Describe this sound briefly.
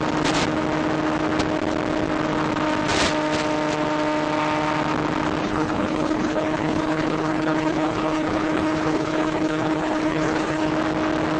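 Steady drone of a Skywalker FPV plane's electric motor and propeller at constant throttle, heard through the analogue video link's audio with a hiss under it. Bursts of radio static break in.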